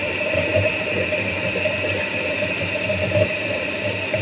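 Bathroom sink faucet left running, a steady rush of water into the basin.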